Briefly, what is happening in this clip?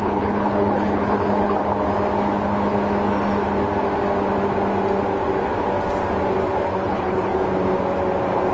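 On-board running sound of a JNR 185 series electric train heard at a car gangway: the MT54 traction motors whine at a near-steady pitch over loud wheel and rail noise while the train runs at a fairly constant speed.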